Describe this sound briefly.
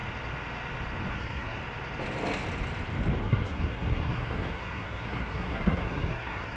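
A vehicle engine running steadily at a low level.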